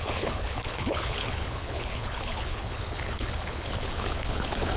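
Shallow creek water running, with scattered small clicks and splashes as a hooked trout is reeled in on an ultralight spinning reel, over a steady low rumble.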